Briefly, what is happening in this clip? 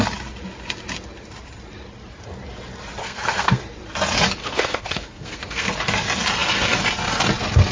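Irregular scraping, knocking and clinking of wooden skirting board being handled and fitted against a wall, in uneven bursts with short quieter gaps.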